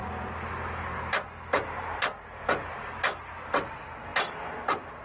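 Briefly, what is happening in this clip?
A car's starter clicking instead of cranking.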